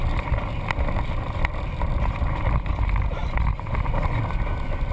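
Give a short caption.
Off-road vehicle's engine running steadily while driving a bumpy dirt trail, picked up by a hood-mounted GoPro as a loud, even rumble with frequent short knocks and rattles from the rough ground.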